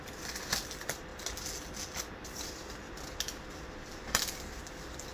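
Painter's tape being peeled slowly off card stock: faint crackling with a few soft ticks.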